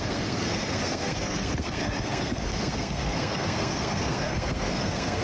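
Fast-flowing mountain stream rushing over rocks: a steady, loud wash of water.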